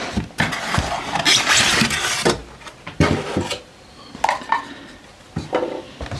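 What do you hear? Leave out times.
Polystyrene foam packing insert being pulled out of a cardboard box.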